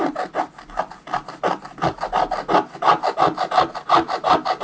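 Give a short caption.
Pointed wooden stylus scraping the black coating off scratch-art paper in rapid short back-and-forth strokes.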